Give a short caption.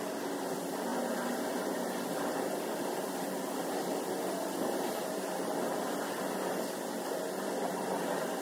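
Pressure washer spraying water in a steady hiss, over the even hum of its pump.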